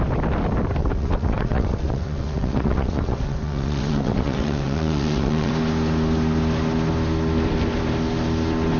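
Outboard motor of a small fishing boat running steadily under way, a constant engine drone, with wind buffeting the microphone and water rushing past the hull.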